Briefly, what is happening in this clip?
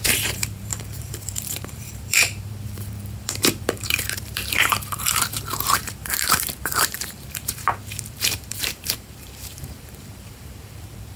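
Hands squishing and pressing slime, making crisp crackling and popping in bursts.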